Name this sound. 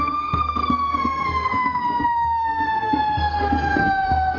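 siren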